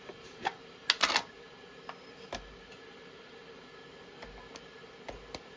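Pieces of butter set down one by one into a glass bowl: a series of light taps and clicks, the loudest cluster about a second in, over a faint steady hum.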